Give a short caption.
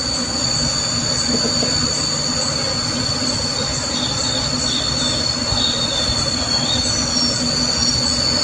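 Steady high-pitched insect drone throughout.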